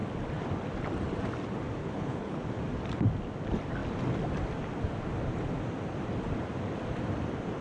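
Steady rush of river rapids as the kayak drifts toward the whitewater on high, muddy water. A sharp knock about three seconds in, with a smaller one just after.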